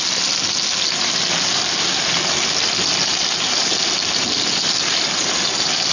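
Hamburger patties and pork steaks sizzling on a grill, with the patties frying in fat on a flat griddle plate: a steady, even hiss.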